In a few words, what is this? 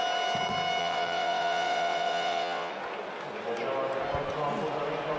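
arena horn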